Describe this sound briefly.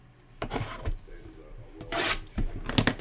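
Plastic shrink wrap being torn and crinkled off a Panini Prizm basketball card Mega Box, in several sharp crackling bursts with softer rustling between.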